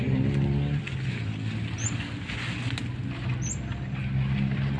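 Leaves and brush rustling as a man pushes through a thicket with a bamboo pole, over a steady low motor hum. A few short high chirps come about every two seconds.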